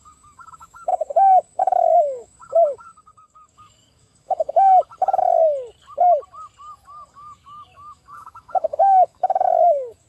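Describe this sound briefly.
A spotted dove and a zebra dove cooing together.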